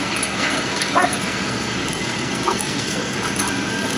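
Dogs at rough play: one short, sharp bark about a second in and a fainter one later, over a steady background hiss.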